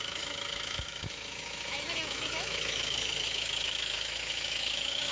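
Mahindra Bolero's engine idling steadily, with two short knocks about a second in.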